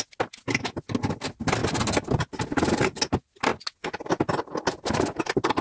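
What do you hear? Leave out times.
Gloved hands handling tools and steel parts on the bare floor pan of a stripped car shell: irregular light clinks, taps and rattles of metal on metal.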